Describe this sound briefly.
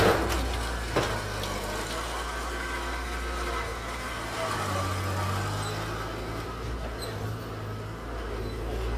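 Mahindra eMax compact tractor's diesel engine running, rising and falling with load as its front loader pushes into a stripped car body.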